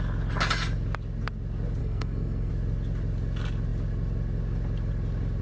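Vehicle engine idling steadily with a low, even drone, and a brief rustle and a couple of faint clicks over it.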